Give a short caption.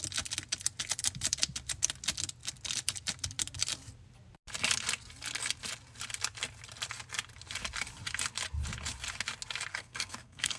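Fingers tapping, scratching and rubbing on a homemade paper fidget board: fast runs of light clicks and taps, like typing, in several stretches with short breaks between them.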